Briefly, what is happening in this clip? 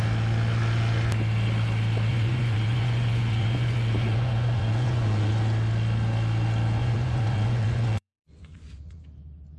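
Small boat's outboard motor running steadily underway, a low hum with a drone of overtones.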